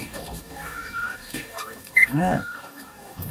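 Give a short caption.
A dog whining.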